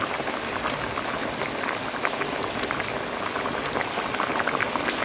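Fish curry made with elephant apple boiling hard in a pan: a steady bubbling with many small pops. A brief, sharp, high hiss comes near the end.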